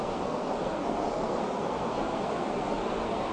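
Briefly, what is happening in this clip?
Pacific Ocean surf breaking continuously in strong wind: a steady wash of waves with no single crash standing out, and wind buffeting the microphone.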